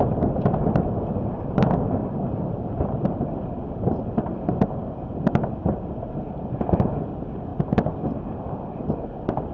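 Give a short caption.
A fireworks display: many sharp bangs and crackles in quick succession, over a heavy, steady rumble of wind buffeting the microphone.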